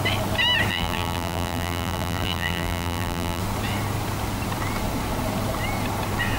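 Wading birds calling: short nasal notes in a loose series, loudest in a quick cluster about half a second in, then single calls every second or so.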